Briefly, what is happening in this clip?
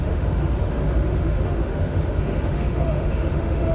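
Metrorail train running along elevated track, heard from inside the front cab as a steady low rumble.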